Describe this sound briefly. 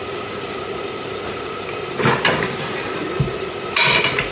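Dishes and kitchen utensils clattering now and then over a steady hum.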